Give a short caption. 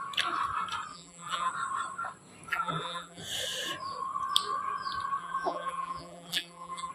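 Birds chirping over and over in short, high, downward-sliding chirps.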